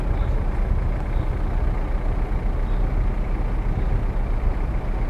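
Off-road SUV engine running at low speed, picked up by a camera mounted on the outside of the vehicle's body: a steady low noise with no change in pace.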